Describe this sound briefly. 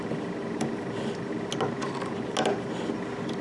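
Scattered light clicks of a metal loom hook and rubber bands against the plastic pegs of a clear loom as bands are pulled over, about five or six at irregular intervals.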